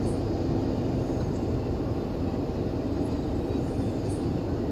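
Steady low rumble of passenger train coaches rolling along the track, with faint high ticks about once a second.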